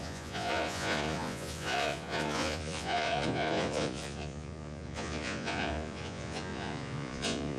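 Metal utensils clattering and scraping against pots and plates, with a few sharp clinks near the end.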